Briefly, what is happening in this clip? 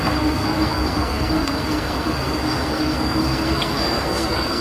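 Insect trilling: one steady high-pitched tone over faint background noise.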